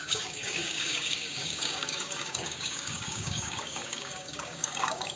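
Water poured in a steady stream from a steel cup into a steel saucepan, splashing as the pan fills; the pour fades near the end.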